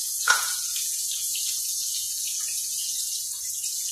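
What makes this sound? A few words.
frying pan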